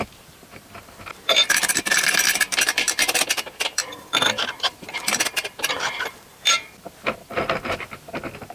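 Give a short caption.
Steel gears and metal parts clinking and knocking as they are handled and fitted into an aluminium gearbox casing.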